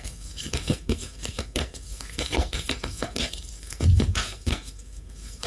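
Tarot cards being handled and laid down by hand: a string of light, irregular clicks and taps.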